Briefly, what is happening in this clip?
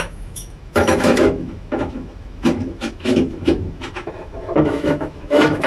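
Clear plastic terrarium and lid being handled and fitted together: irregular clicks, knocks and rubbing of plastic on plastic and on the wooden bench.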